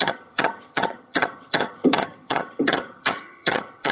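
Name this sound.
hammer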